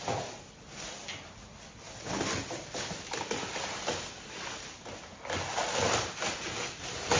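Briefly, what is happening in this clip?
Plastic stretch wrap being peeled and pulled off a large glass aquarium tank, crinkling and rustling in irregular bursts.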